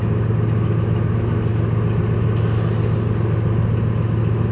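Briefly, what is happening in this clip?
Steady low drone of a running engine, even throughout with no rise or fall.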